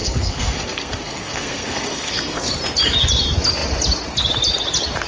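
Small songbirds chirping and whistling in short high calls, some held briefly, over a low uneven rumble.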